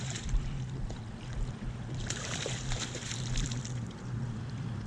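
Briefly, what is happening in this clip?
Boat motor running with a steady low hum.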